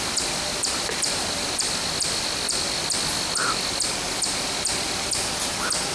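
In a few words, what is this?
insect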